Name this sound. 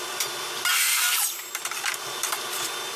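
miter saw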